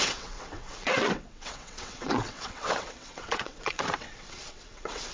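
Tools being handled: irregular knocks, clatters and rustles as a plastic tool case is opened and a cordless drill is lifted out, with the loudest knock about a second in.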